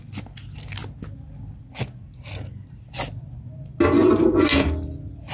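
Gravel stones clicking and crunching, scattered small ticks and knocks. About four seconds in comes a sudden, much louder grinding crunch that lasts about a second and fades.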